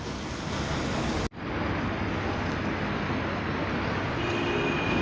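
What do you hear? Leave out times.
Road traffic at a city street intersection: a steady roar of passing cars with a low engine hum.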